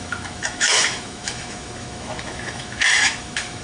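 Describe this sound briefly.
Hard plastic drone canopy being handled and fitted onto a carbon-fibre quadcopter frame: scattered light clicks and taps.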